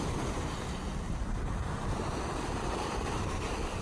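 Ocean surf washing up on the beach in a steady rush, with wind buffeting the microphone.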